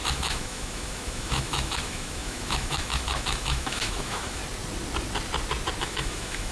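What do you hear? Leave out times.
Felting needle stabbing repeatedly through wool into a foam felting pad, stabbing a strand into place. It comes as faint short runs of quick, soft ticks with pauses between.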